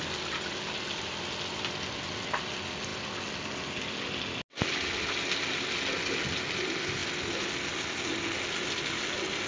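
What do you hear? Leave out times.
Masala-coated fish pieces shallow-frying in oil on a flat pan.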